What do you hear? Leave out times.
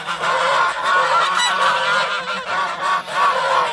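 A flock of domestic geese honking continuously, many calls overlapping.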